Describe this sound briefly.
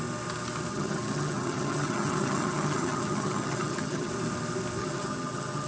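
Electric potter's wheel running with a steady hum while wet clay is worked on it by hand and a rib.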